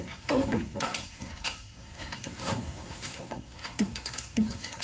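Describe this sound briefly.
Irregular small clicks and knocks of metal hardware being handled and fitted by hand at a shock absorber's top mount.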